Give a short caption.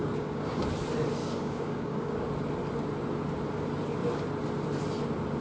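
Steady low hum of room noise, with a few faint, brief rustles from aikido practice uniforms and feet moving on tatami mats.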